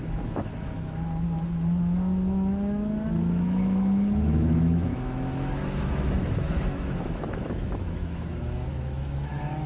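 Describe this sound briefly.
A car engine heard from inside the cabin under hard track driving, revving up in rising sweeps and dropping back at each lift or shift, again and again, over steady road and wind noise with occasional short knocks.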